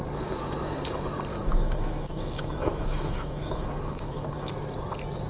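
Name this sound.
eating noodles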